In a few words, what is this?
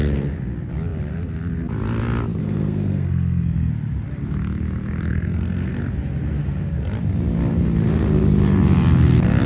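dirt bike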